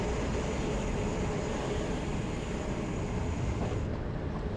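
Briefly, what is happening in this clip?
Steady wind and road noise from a moving bicycle in city traffic, heavy in the low end, with a steady hum throughout.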